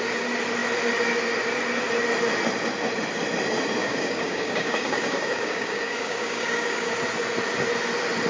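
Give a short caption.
JR East 211 series electric train passing through a station at speed without stopping: a loud wheel-on-rail rush with a steady traction-motor whine.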